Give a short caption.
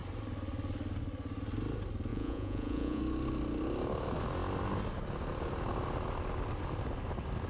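Suzuki Djebel 250XC's single-cylinder four-stroke engine running under way, heard from on the bike. The pitch rises and falls with the throttle several times as the bike rides along a rough forest road.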